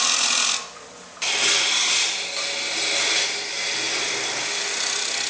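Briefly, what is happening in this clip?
A bottom feeder bowl tool cutting the inside of a basswood bowl turning on a lathe, peeling off shavings with a rough, steady rasping hiss.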